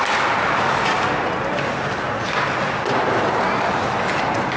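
Hockey play: sharp cracks of sticks and puck, one about a quarter-second in, another at about three seconds and a quick pair near the end, over steady rink noise.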